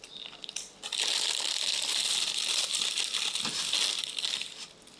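A plastic bag crinkling and rustling as it is handled, starting about a second in and lasting about three and a half seconds.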